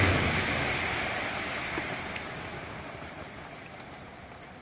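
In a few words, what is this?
rushing noise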